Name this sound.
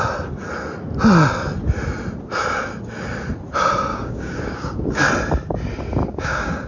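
breathing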